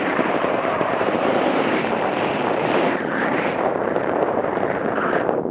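Wind rushing over the microphone and the hiss of sliding fast through powder snow on a downhill run. The sound swells and eases with the turns, then drops off sharply near the end as the rider slows.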